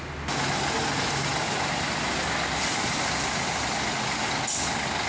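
Diesel engine of a large tour coach running close by amid street traffic, with a short air-brake hiss about four and a half seconds in.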